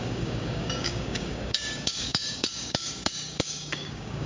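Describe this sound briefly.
Steel-on-steel hammering on a forklift caster wheel leg and its bearing.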